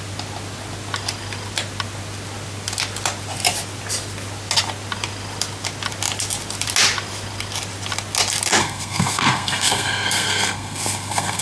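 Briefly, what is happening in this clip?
Plastic model kit sprues being handled.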